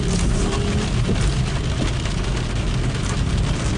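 Car driving on a rain-wet road: a steady low rumble of engine and tyres with the hiss of rain and spray, and a couple of brief crackles.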